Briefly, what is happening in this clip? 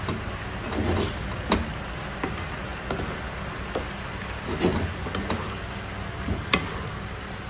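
Wooden spatula stirring and turning penne in a thick cream sauce in a skillet.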